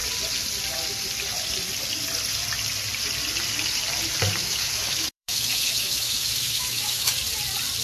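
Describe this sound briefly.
Hilsa fish pieces sizzling as they fry in shallow oil: a steady hiss with scattered sharp spits and crackles.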